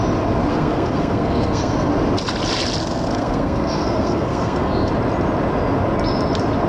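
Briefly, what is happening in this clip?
Steady rushing of a creek's running water.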